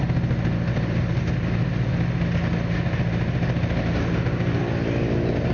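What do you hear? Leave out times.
Old Jeep's engine running steadily on the move, a constant low drone heard from on board, with road and wind noise.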